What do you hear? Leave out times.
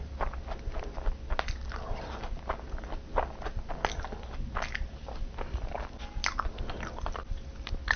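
A person chewing soft, curry-soaked butter chicken and bread with their mouth full, making a steady, irregular run of short wet clicks and smacks.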